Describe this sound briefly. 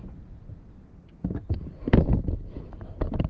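Knocks and clatter of things being handled and set down on a workbench.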